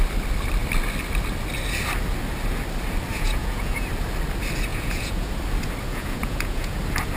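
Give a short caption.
Small splashes and water sloshing against a plastic kayak hull, coming in short irregular bursts over a steady low wind rumble on the microphone.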